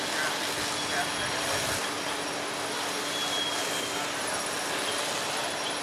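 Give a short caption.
Steady drone of fire apparatus engines and pumps running at a fire scene, a low hum holding one pitch under an even rush of noise, with a hose stream spraying water.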